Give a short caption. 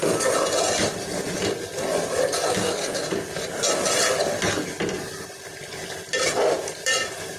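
Metal spoon stirring and scraping chicken pieces and masala around an aluminium pot in uneven strokes, the masala sizzling in hot ghee, with a few sharp clinks of the spoon against the pot.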